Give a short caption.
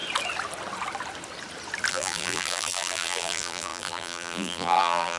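Shallow pool of cold spring water being splashed by hand, in several separate bursts of splashing.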